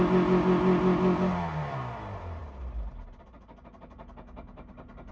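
Honda K20 2.0-litre four-cylinder engine of a 2002 Civic Type R held at high revs with a regular pulsing about five times a second, then the revs fall away over a second or so and it settles to a low idle. It sounds terrible: the engine is being run to death with its red oil-pressure warning light on.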